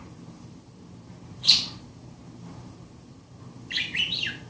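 Budgerigar chirping: one sharp chirp about one and a half seconds in, then a short run of quick, wavering chatter near the end.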